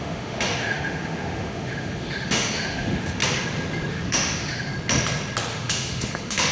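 Steel parts of a dismantled steering tie rod end (ball stud, housing and arm) clicking and knocking together as they are handled and set down on the bench. It is a series of sharp clicks, some with a short metallic ring, coming faster over the last couple of seconds.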